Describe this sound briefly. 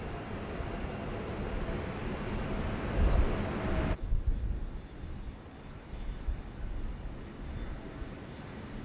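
Jet airliner engine noise, a loud steady rush with a heavy low rumble.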